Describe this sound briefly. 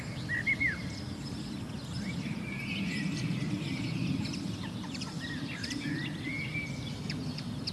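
Small songbirds chirping and singing in short, quick high phrases, over a steady low rumble of background noise.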